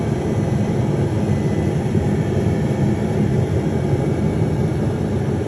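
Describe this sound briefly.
Steady, even mechanical hum with a low rushing noise.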